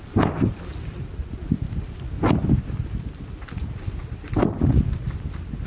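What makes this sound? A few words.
carpet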